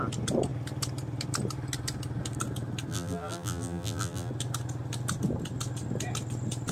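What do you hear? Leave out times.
Motorcycle engine running steadily at low speed while following behind a buffalo cart, with a few brief bursts of voices.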